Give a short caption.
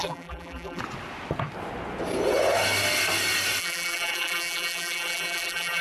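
A few light clicks and knocks of wood being handled.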